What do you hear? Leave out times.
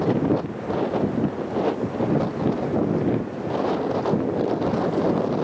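Strong wind buffeting the camera microphone, with choppy sea beneath it.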